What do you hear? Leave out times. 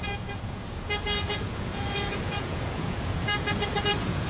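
Street traffic rumbling steadily, with car horns honking.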